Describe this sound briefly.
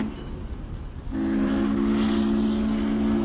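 Three-chime steam whistle of a Norfolk & Western J class 4-8-4 locomotive, sounding a chord with steam hiss. It blows long, long, short, long: the standard grade-crossing signal. A low rumble runs underneath.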